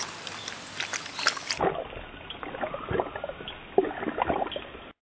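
A Shiba Inu lapping water from a stainless steel bowl: repeated wet laps and splashes of the tongue in the water, a few per second. The sound cuts off suddenly near the end.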